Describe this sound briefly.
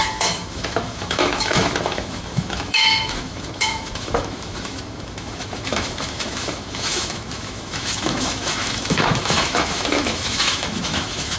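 Hanging metal cans and lids on a puppy sound-enrichment frame clanking and ringing as the puppies bump them.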